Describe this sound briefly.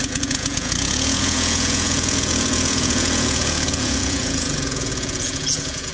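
Craftsman tiller's small gas engine, choked, catches right away and keeps running.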